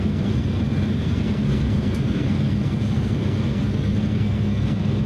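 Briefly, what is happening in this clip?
Cabin noise inside an Embraer E170 jet airliner on final approach: its two GE CF34-8E turbofan engines running with the rush of airflow, a steady low drone that does not change.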